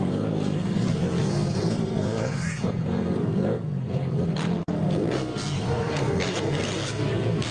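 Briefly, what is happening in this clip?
Off-road racing motorcycles running on a dirt track. Several engines rev and pull away at once, their pitch rising and falling as the riders work the throttles.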